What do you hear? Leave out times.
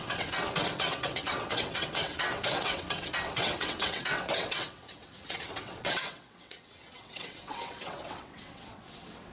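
Metal ladle rapidly and rhythmically striking and scraping a steel wok while fried rice is stir-fried over a gas flame, with sizzling underneath.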